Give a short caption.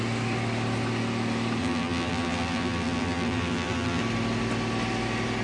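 Car crusher's engine and hydraulic power unit running steadily while the lid presses on a stack of crushed cars.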